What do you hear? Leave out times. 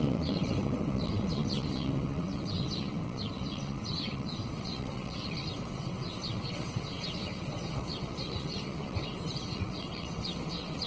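House sparrows chirping over and over, a steady run of short high chirps, above a low, even background noise.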